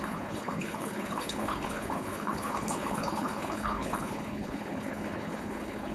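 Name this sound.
pouring water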